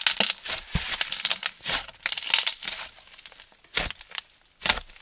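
Thick blue clay slime being squeezed, folded and poked by hand, giving irregular sticky pops and crackles as trapped air bubbles burst.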